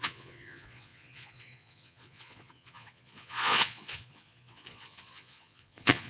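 Coconut husk being torn: one loud tearing sound lasting about half a second midway, then a sharp knock near the end.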